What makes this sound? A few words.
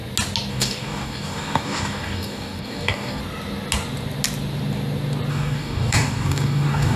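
hand tools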